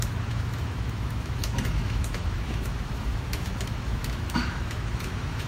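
Light irregular clicks and taps of a phone being handled and set down on the ground, over a faint steady low hum.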